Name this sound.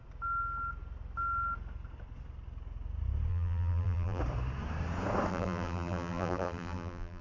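truck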